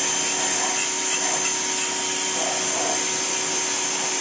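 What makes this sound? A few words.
pressure washer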